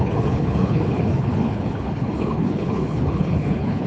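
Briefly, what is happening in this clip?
Alstom Citadis low-floor tram running slowly past at close range on a curved street track: a steady rumble of steel wheels on rails, with a faint whine over it.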